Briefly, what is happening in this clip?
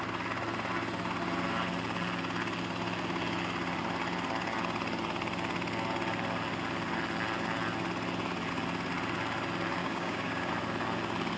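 Small helicopter hovering low.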